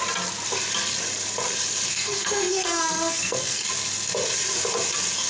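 Boneless chicken pieces and onions sizzling in hot oil in a steel pot, with a steady hiss. An orange spatula is stirring them, scraping and tapping against the pot many times.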